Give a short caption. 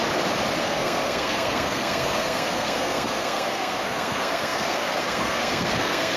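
Small ocean waves breaking close to shore and washing up the sand, a steady rushing surf that swells and eases as each wave comes in.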